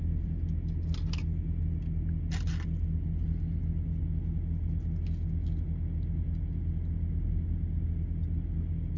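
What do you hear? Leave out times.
Takeout food packaging being handled.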